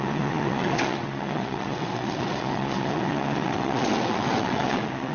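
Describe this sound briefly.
A side-loader garbage truck's engine running.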